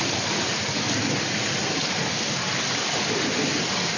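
Steady hiss of running, splashing pool water, with one faint click about two seconds in.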